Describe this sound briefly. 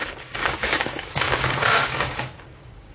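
Paper envelope and plastic packaging rustling and crinkling as the package is opened and its contents handled.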